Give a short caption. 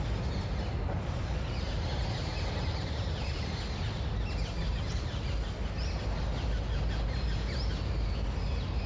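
Outdoor ambience: many birds chirping and calling in the trees over a steady low rumble.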